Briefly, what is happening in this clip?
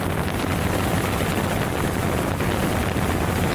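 Multirotor drone's electric motors and propellers running steadily, heard from the drone's own onboard camera, a constant hum with low steady tones under a rush of wind over the microphone.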